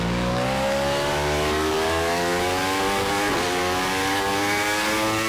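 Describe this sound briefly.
Yamaha R1M's crossplane inline-four through an Akrapovic exhaust, ridden hard on a race track. The engine note drops on the brakes and downshifts, holds steady mid-corner.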